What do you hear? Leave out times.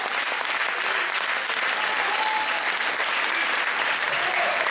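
Concert audience applauding steadily.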